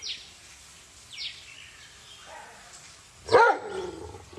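A dog barks once, loudly, about three and a half seconds in. Before it, short high chirps fall quickly in pitch about once a second.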